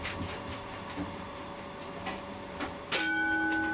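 Comeng A-class tram running, with a steady hum and a few sharp clicks; about three seconds in, a single bell-like ding rings out and holds on, fading slowly.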